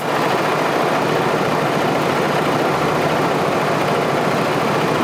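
PACCAR MX-13 inline-six diesel truck engine idling steadily, running on its own after its fuel system has been primed and it has been cranked to start.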